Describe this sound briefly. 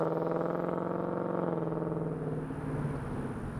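2024 Ford Mustang Dark Horse's 5.0 L Coyote V8 running through a Corsa stainless double H-pipe, its factory resonator removed.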